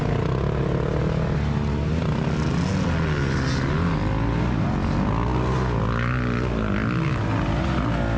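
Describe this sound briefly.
Several off-road dirt bike engines revving hard at once, the pitch rising and falling over and over as the riders power through deep mud with rear wheels spinning.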